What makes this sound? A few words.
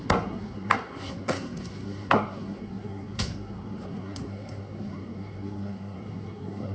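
cutting board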